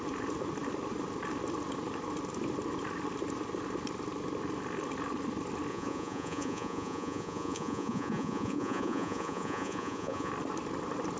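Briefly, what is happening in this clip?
Underwater coral reef soundscape.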